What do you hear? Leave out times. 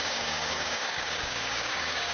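Wet blended spice paste sizzling steadily in hot oil in a nonstick wok.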